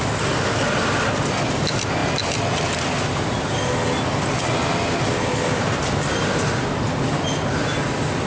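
Steady din of a garment factory floor: many industrial sewing machines running at once, with scattered clicks.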